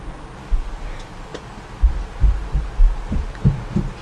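A few irregular low, dull thumps, most of them in the second half, over a faint steady background.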